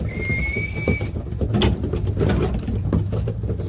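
Pigeons in a wooden loft cooing and pecking at feed, with light scattered taps of beaks and feet on the boards and one sharper knock about two seconds in. A thin steady high tone sounds for about a second near the start.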